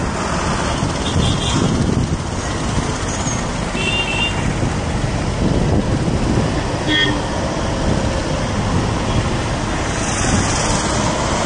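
Boeing 777-300ER's GE90 turbofan engines at takeoff thrust during the climb-out, a steady low rumble. A couple of brief high chirps come about three and a half and six and a half seconds in.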